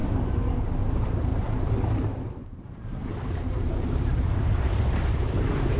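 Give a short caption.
Motorboat engine running under heavy wind buffeting the microphone, with the rush of water against the hull.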